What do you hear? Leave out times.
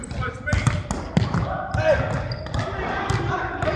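Basketballs bouncing and being dribbled on a hardwood gym floor, among players' voices.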